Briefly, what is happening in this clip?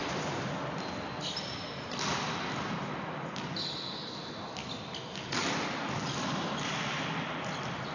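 Volleyballs being struck and bouncing on a wooden court.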